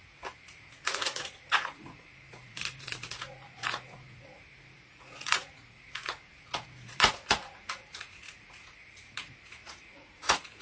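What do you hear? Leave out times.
Paper crackling and clicking faintly in short, irregular snaps as it is handled.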